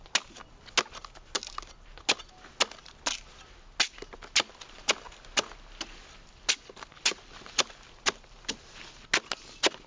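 A blade chopping into coconut, sharp hard strikes at a steady pace of about two a second.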